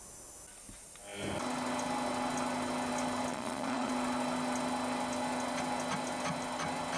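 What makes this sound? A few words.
metal lathe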